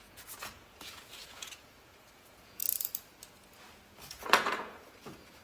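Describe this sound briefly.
Handling noise from tools and a foam insert being moved around in a plastic tool organizer case: scattered light clicks, scrapes and rustles.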